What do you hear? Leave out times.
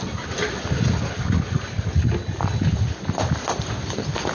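Washing up by hand at an outdoor basin: water splashing and sloshing, with irregular clinks and knocks of dishes and utensils.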